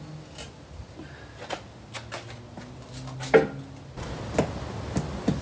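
A few light clicks and knocks as a cast-iron camp oven is handled with oven gloves, lifted off the coals and set down on a wooden board, with one louder knock about three and a half seconds in.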